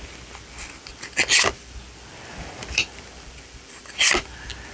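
Yu-Gi-Oh! trading cards being handled as a freshly opened pack is flipped through: a few short, faint papery swishes of card sliding against card, two of them clearer, about one and a half seconds in and again after four seconds.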